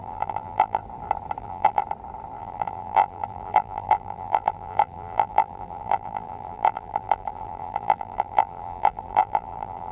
樹梅坑溪, Tamsui Dist., New Taipei City - Fault lights
Fault lights
Sony PCM D50